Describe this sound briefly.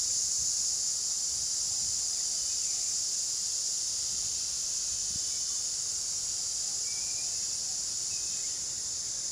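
Steady, high-pitched chorus of insects.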